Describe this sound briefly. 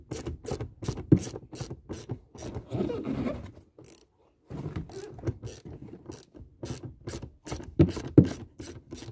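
Socket ratchet clicking as it turns the screws of a van's air filter housing: long runs of quick pawl clicks.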